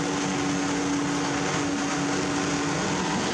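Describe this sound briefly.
Amphibious backhoe's diesel engine running hard, a loud, steady machine noise.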